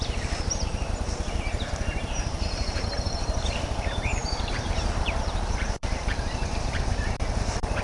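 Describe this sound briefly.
Outdoor ambience.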